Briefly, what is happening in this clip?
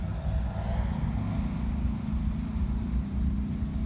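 A paramotor's engine and propeller droning under a heavy, uneven low rumble.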